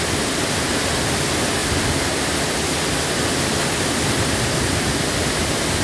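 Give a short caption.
Waterfall plunging down a rock face into a plunge pool: a loud, steady, unbroken rush of falling water.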